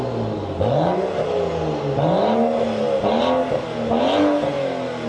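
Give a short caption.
BMW F10 535i's turbocharged 3.0-litre straight-six revved repeatedly through a Meisterschaft aftermarket exhaust, each throttle blip rising in pitch and falling back.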